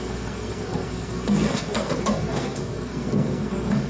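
Spoon stirring a sauce in a large aluminium pot on a gas stove, with irregular scrapes and light knocks of the spoon against the pot.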